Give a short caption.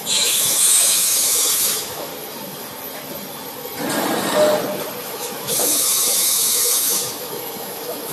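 Toilet paper log saw running with a steady machine hum.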